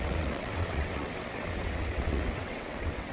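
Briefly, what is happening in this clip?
Ocean surf: small waves breaking and washing up a sandy beach, a steady hiss with a gusty low rumble underneath.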